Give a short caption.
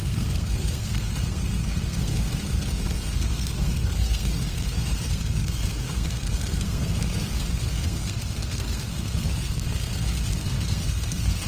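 A car driving on a wet road, heard from inside the cabin: a steady low rumble of road and tyre noise.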